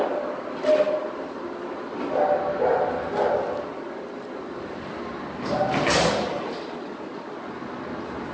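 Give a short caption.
Dogs barking in shelter kennels, in several bouts.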